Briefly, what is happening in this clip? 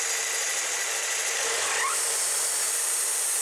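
Wood-Mizer LT40 portable band sawmill running.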